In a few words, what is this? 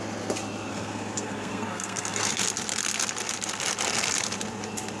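plastic bag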